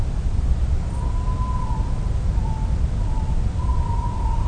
Full moon rise on this quiet english town. Its midsummer and quite hot. You can here the owls echoing through the landscape.
10 August 2022, 23:50